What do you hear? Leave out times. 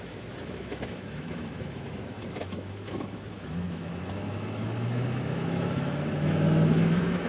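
A vehicle's engine, heard from inside the cab, runs steadily.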